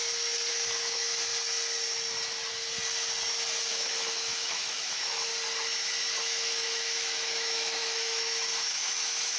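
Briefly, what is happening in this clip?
A 1600 W, 30-litre stainless-steel wet-and-dry canister vacuum cleaner running steadily at full suction, a loud motor whine over rushing air, as its floor nozzle sweeps grit and paper scraps off the carpet.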